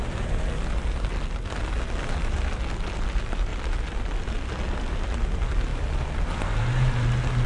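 Deep, steady rumble under a hiss of light rain on a wet street, with a short low hum near the end.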